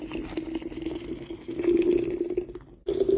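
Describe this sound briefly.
Hot water being poured into a heat-resistant glass teapot onto green tea leaves. The pouring grows louder and its pitch rises slowly as the pot fills.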